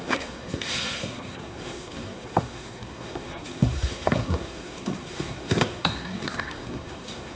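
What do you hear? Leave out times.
Hands fitting a rubber seal piece under the edge of a plastic windshield cowl: scattered clicks, taps and scrapes of rubber and plastic being pressed and slid into place.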